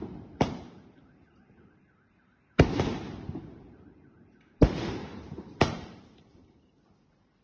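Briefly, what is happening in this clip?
A 2-inch, 49-shot firework cake firing.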